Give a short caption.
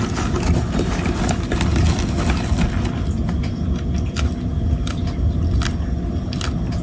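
Juvenile Greek tortoise biting and chewing a fresh komatsuna leaf: faint, crisp crunches at irregular intervals.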